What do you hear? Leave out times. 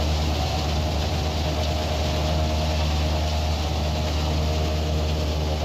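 Diesel tractor of about 190 horsepower running steadily at working speed, driving a silage blower through its PTO while chopped corn silage is unloaded into it to fill a silo. Loud and even throughout.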